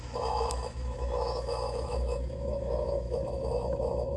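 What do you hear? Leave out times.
Dishwasher running, heard from inside the tub: a steady low hum from the wash motor and pump, with water spray splashing against the racks and walls.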